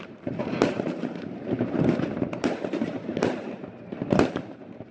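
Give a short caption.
Many fireworks going off across the city at once.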